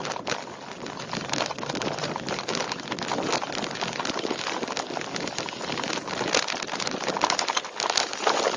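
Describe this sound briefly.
Gravel bike rolling over a rough dirt singletrack: a steady crackle and crunch of tyres on the dirt, with tall dry grass swishing against the handlebars and bike.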